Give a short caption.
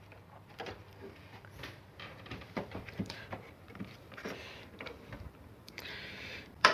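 Scattered small clicks and knocks of plastic and metal parts being handled and screwed as an air conditioner's indoor unit is refitted.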